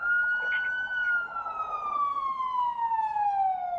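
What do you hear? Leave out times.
Police car siren in wail mode.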